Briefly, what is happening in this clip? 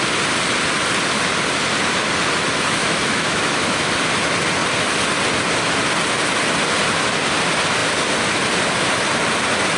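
Steady rushing of fast-flowing water, a constant even roar that grows gradually a little louder.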